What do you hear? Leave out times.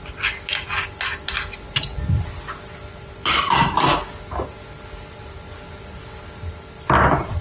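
Small glass dishes clinking and knocking against a glass mixing bowl as marinade ingredients are tipped in: a few louder knocks spread out.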